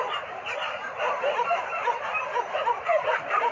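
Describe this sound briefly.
Many dogs and puppies barking and yipping over one another in a continuous chorus.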